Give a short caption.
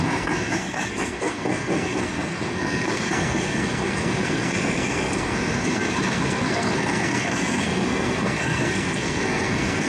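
Coal train's freight cars rolling past at close range: a steady rumble of steel wheels on rail with clickety-clack from the wheels over the track.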